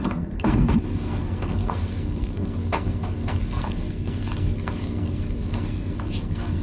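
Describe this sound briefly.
Hands kneading very wet bread dough in a wooden kneading trough: irregular soft squelching and slapping.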